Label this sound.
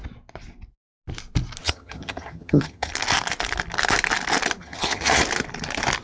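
card pack wrapper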